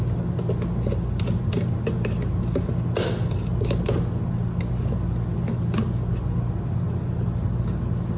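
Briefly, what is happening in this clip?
Spatula scraping and tapping inside a plastic food processor bowl as thick mashed potato is scraped out into a pot: scattered small clicks.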